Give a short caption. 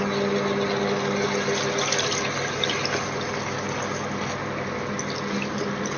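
A stream of water is poured into a stainless steel pot of raw chicken pieces, splashing and filling with a steady ringing tone.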